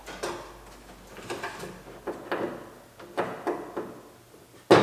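Parts being handled and fitted inside a car door shell: a string of light knocks and clicks, several with a brief ring, and a sharper, louder knock near the end.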